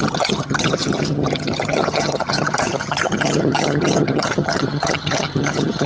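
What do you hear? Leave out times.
A dog lapping water from a basin, a quick, steady run of wet laps close to the microphone.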